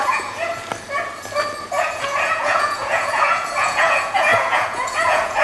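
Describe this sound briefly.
A pack of beagles baying on a rabbit's trail, the hounds in full chase.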